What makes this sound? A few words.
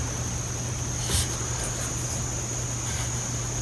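pencil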